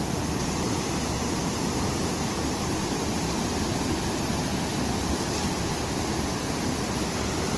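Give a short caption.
Small mountain river rushing steadily over boulders and through rapids.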